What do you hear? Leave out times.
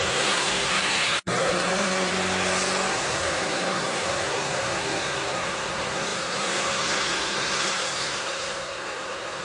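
UAZ-469 off-roader's engine revving hard as it drives through deep snow.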